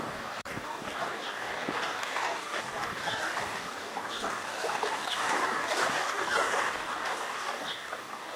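Small waves lapping at a lake shore, a faint steady gurgle with many little splashes that grows a little louder around the middle.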